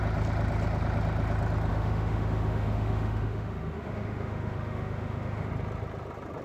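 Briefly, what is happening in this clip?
A tractor's diesel engine idling steadily.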